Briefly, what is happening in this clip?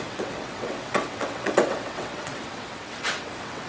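A handful of faint, scattered clicks and small taps as a screwdriver drives small screws through the knife's handle scales and the metal and scale parts are pressed together.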